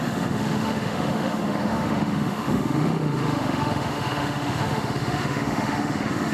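Sidecar motocross outfit's engine running steadily, a fast, even firing note whose pitch wavers a little.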